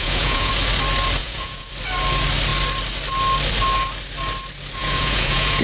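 Fire truck's backup alarm beeping in a steady, even rhythm as the truck reverses, over the low rumble of its engine.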